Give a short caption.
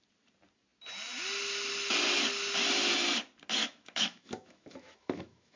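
Cordless drill driving a screw.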